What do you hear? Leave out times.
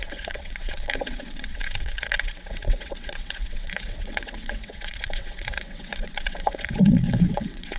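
Underwater sound: a steady hiss and crackle of small clicks.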